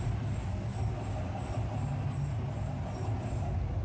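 Mirage hotel's artificial volcano erupting: a loud, steady low rumble as gas flames shoot from the rock.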